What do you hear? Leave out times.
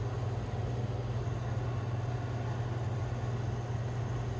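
Refrigeration unit of a cooler running after its compressor was replaced: a steady low hum from the hermetic compressor with an even rushing noise over it, the system back in normal operation.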